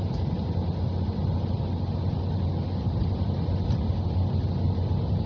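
Steady low rumble of a car driving along a highway, engine and tyre noise as heard inside the cabin.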